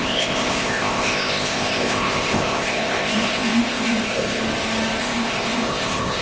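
Industrial hydraulic cardboard baler and its inclined feed conveyor running: a steady mechanical noise with a constant hum.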